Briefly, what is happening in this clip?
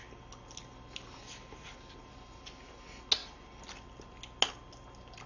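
Close-miked eating of chocolate-cookie ice cream sandwiches: quiet chewing with scattered short, sharp mouth clicks and bites.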